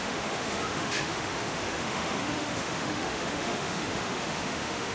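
Steady, unbroken rush of water.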